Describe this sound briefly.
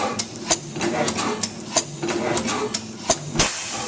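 15 HP St. Mary's sideshaft hit-and-miss gas engine, with drop-cam igniter and mechanical valves, running: a steady, rapid run of sharp mechanical knocks and clicks.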